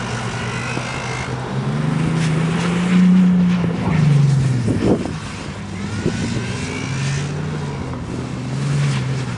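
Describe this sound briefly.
Bentley Continental GTC's W12 engine revving up and falling back again and again as the all-wheel-drive car spins and slides through snow on winter tyres, over a steady rush of tyres and snow.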